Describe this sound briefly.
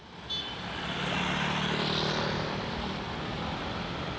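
Outdoor street ambience fading in after a brief silence.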